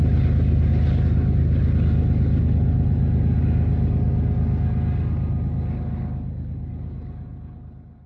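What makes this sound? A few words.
freight train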